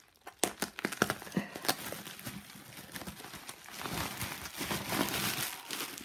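Plastic bubble wrap crinkling and rustling as it is cut and pulled open with a utility knife: a run of sharp crackles about half a second in, then a denser rustle a few seconds later.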